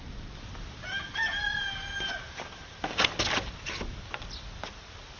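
A rooster crowing once, a held call of about a second, starting about half a second in. It is followed about two and a half seconds in by a short cluster of loud, sharp noises.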